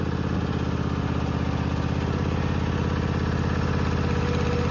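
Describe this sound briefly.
John Deere Z335E zero-turn mower engine running steadily through a makeshift upright exhaust as the mower is driven around.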